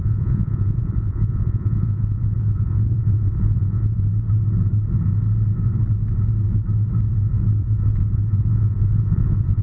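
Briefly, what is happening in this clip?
Steady, loud rumble of wind and road noise on a handlebar-mounted camera on a road bike riding at speed on tarmac, with tyre hum.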